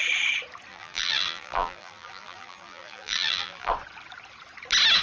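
Shallow stream water splashing and dribbling as a hand dips a small plastic toy in and out: three short splashes about two seconds apart, each followed by a quick lower drip.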